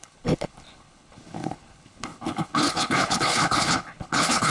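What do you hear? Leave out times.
Fire steel scraped hard with its striker.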